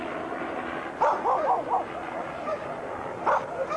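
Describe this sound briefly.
A dog barking.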